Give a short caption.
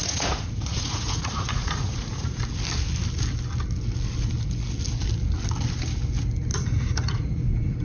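Plastic bubble wrap crinkling and rustling as it is unwrapped from a model locomotive by hand, with a few sharper cracks.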